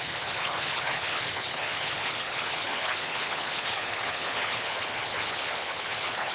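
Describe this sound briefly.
Steady high-pitched insect chirping: one continuous high trill with a quicker pulsing chirp just below it, unchanging throughout.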